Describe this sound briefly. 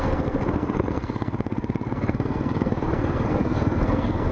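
Dual-sport motorcycle engine running under load as it is ridden up a rocky dirt trail, its note rising and falling with the throttle.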